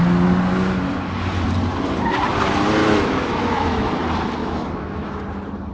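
BMW E46 330Ci's straight-six engine running hard around the track, its pitch rising and falling, with a loud burst of tyre squeal about halfway through.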